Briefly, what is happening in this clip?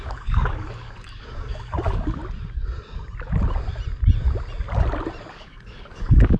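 Shallow marsh water sloshing and splashing in irregular bursts.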